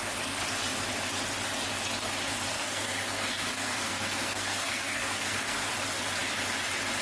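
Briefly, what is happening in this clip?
Daikon radish steak slices sizzling steadily in a frying pan, with a few sharp clicks as chopsticks turn the slices against the pan.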